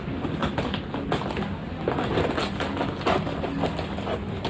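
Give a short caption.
A parcel being opened by hand: irregular crackling, rustling and tearing of the packaging, with many sharp clicks and snaps throughout.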